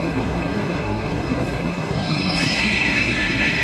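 Moscow Metro train rumbling through the station, with a steady high whine at first. About halfway through, a shrill squeal of steel wheels on the rails sets in, several high tones at once.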